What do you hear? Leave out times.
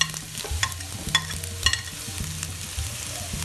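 Chopped shallots sizzling steadily in hot oil in a non-stick wok, stirred with a wooden spatula. The spatula scrapes and taps against the pan.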